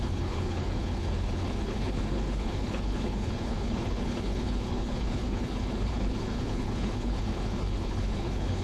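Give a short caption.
A car's engine and tyre noise heard from inside the cabin while driving at a steady speed: a constant low rumble with no sudden events.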